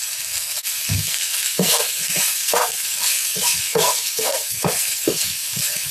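Mixed vegetables (sweet corn, peas, diced carrot and green beans) sizzling in a hot nonstick frying pan with a steady hiss, while a wooden spatula stirs and scrapes them. The spatula strokes start about two seconds in and come about twice a second.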